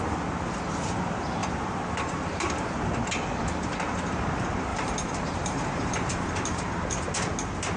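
Steady low rumble of street traffic, with scattered light clicks and clinks from the lifting chains as the transformer hanging on the chain block is handled, several coming close together near the end.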